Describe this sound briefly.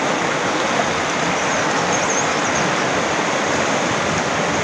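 Fast-flowing river rushing steadily over rocks.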